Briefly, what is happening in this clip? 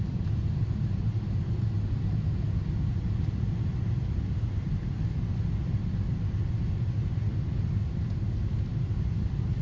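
Steady low rumble of jet engines and airflow inside an airliner cabin as the plane descends to land.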